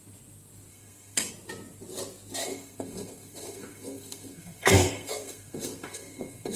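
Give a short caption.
Metal spatula clinking and scraping against a metal wok, with one loud knock.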